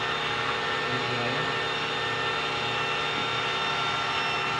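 Steady mechanical hum with several high, unchanging whining tones over it.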